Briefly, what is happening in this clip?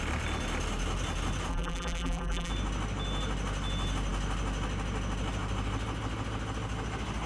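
School bus diesel engine idling after a cold start, its tachometer at about 500 rpm. It is heard first inside the cab.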